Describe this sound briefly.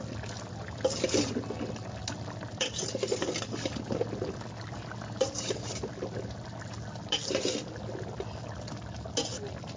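Chunks of bottle gourd going into a wok of simmering pork curry: wet splashes and irregular clinks of a metal ladle against the iron pan, about eight knocks spread across the stretch.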